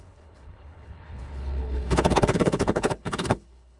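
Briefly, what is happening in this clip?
Hand tools working on an aluminum boat's old throttle and shift control mount as it is taken off.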